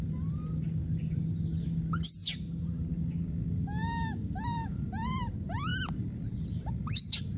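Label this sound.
monkey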